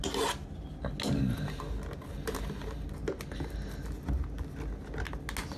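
A utility knife slitting the plastic shrink wrap on a cardboard trading-card box: two quick, sharp scratchy strokes near the start, then light clicks and crinkling of the plastic film as the wrap is worked loose.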